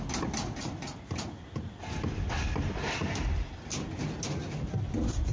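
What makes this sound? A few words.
rebar tying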